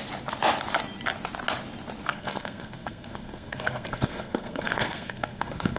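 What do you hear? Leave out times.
Cardboard earphone box being opened by hand: paper rustling and crinkling as the flap and tab are worked loose.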